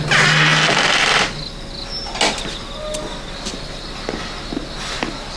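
A heavy wooden double door is pushed shut with a low creak and scrape lasting about a second and a half, followed by a single sharp knock as it closes. Faint light steps follow, with night insects chirping in the background.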